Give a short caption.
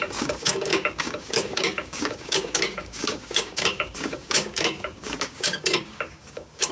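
Hydraulic trolley jack being pumped by its handle, the pump and lifting arm clicking and rattling stroke after stroke.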